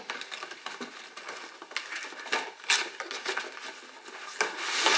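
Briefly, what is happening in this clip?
A cardboard toy box being opened by hand and its cardboard insert tray slid out. Cardboard scrapes and rustles with scattered clicks and taps.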